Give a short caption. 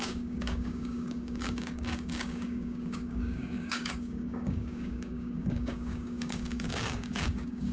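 Carpet wall trimmer cutting the edge of shag carpet along the wall, with carpet rustling as it is pressed into place.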